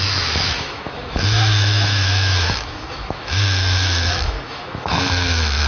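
Cordless hair trimmer's motor buzzing in four short runs of about a second each, stopping between them with a click or two. The trimmer has a fault that makes it cut out during use: a loose battery connection.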